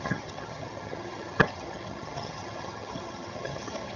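Steady wind and tyre noise of a bicycle rolling along a paved road, heard from a camera on the handlebars, with two sharp clicks, the louder one about one and a half seconds in.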